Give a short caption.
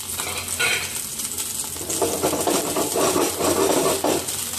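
Green chillies sizzling in hot oil in a nonstick frying pan, a steady hiss.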